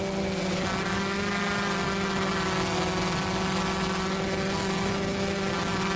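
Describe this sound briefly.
Steady motor drone.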